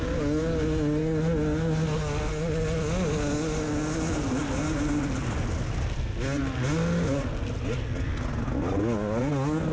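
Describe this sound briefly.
KTM 250 SX single-cylinder two-stroke motocross engine at full throttle, its pitch rising and falling over and over as it revs out, shifts and comes off the throttle for corners and jumps.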